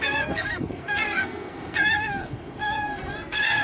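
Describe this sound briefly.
A flock of laughing gulls calling.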